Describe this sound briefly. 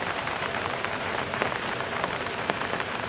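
Steady rain splashing on the top of a concrete block wall: an even, dense hiss dotted with many small ticks of individual drops.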